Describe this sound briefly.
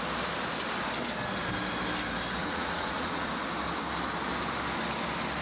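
Dump truck engine running steadily while its raised bed tips out a load of soil, with a loud, even rushing noise over the engine hum.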